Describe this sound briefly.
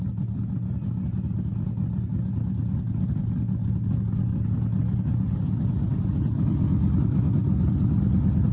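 Street drag car's big V8 idling with a lumpy, loping rumble as it rolls up to the line.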